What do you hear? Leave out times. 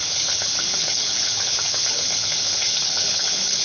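Gujiyas deep-frying in hot ghee in a kadhai on a medium flame: a steady sizzle dotted with small crackles.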